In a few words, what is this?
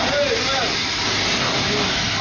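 voices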